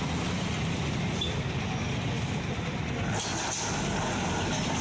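Diesel engine of a backhoe loader running steadily as it works on a demolition.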